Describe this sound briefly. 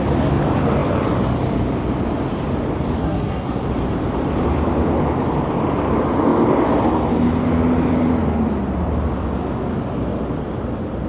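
Road traffic on a wet city street: cars and buses passing with tyre hiss.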